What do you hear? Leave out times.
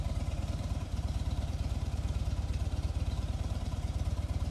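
Harley-Davidson Fat Bob's 1584 cc V-twin with Screaming Eagle exhausts being started: two short clicks.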